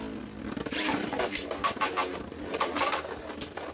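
Two Beyblade Burst spinning tops whirring in a plastic stadium, then clashing again and again, with many sharp irregular clicks and knocks from about a second in.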